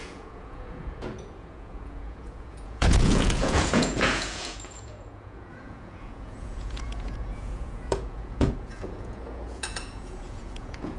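A single loud pistol shot about three seconds in, followed by a second or so of further knocks and clatter. Later come a few sharp clinks of cutlery against dishes.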